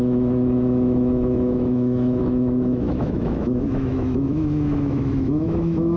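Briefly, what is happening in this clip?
Motorcycle engine running on the move.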